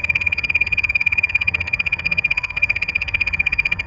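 Variotec 460 Tracergas leak detector giving its audible signal: a rapid, even train of high-pitched beeps, sounding because the probe is picking up tracer gas escaping from the leaking buried water pipe.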